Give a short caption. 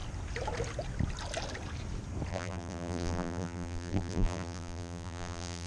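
Water sloshing and splashing irregularly as a seine net is dragged through a shallow creek by people wading in it.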